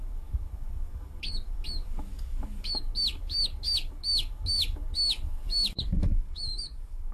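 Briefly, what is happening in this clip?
Baby chick peeping: short high peeps repeated in quick runs, with short pauses between runs.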